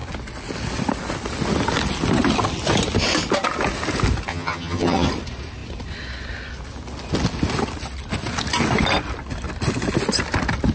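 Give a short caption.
Plastic garbage bags rustling and crinkling in irregular handfuls, with sharp crackles, as a gloved hand grabs and tugs at a bag to pull it out from among the others.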